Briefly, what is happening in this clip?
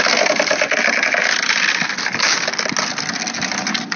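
Metal chain of a hand-hauled chain ferry rattling quickly through its guides as it is pulled.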